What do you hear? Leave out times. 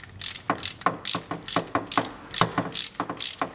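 Ratchet wrench clicking as the fill plug on the rear differential is tightened.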